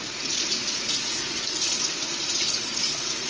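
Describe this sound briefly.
Semogue Pharos-C3 horsehair shaving brush working wet lather over a bearded face.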